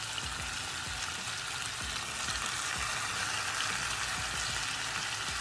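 Pork neck bones searing in hot avocado oil in an enamel-lined Dutch oven: a steady sizzle that grows a little louder about two seconds in.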